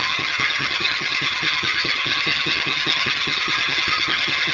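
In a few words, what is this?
tractor engine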